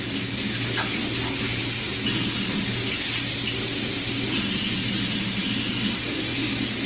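Tap water running steadily into a sink while hands are washed, with a low hum beneath; it stops abruptly near the end.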